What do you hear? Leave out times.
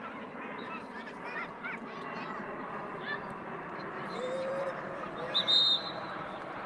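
Scattered voices of youth soccer players and coaches calling across an open field, many short distant shouts over a steady outdoor background.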